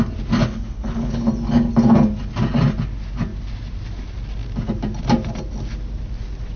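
A magnet wrapped in a paper shop towel being rubbed over the steel bucket and clevis mount to pick up drill shavings: towel rustling and rubbing on the metal, with several light clicks and knocks, most in the first half and a couple more near the end.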